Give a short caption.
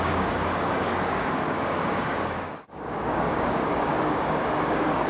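Road traffic: heavy trucks and cars passing on a multi-lane highway, a steady mix of engine and tyre noise.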